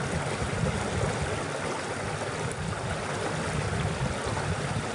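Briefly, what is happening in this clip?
A shallow stream flowing gently and steadily.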